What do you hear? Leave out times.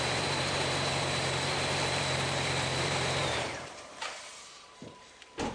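Dodge SUV engine idling steadily after a jump start from a pocket lithium booster on a drained battery, with a faint high whine.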